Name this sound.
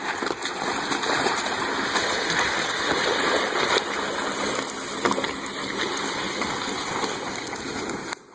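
log skidding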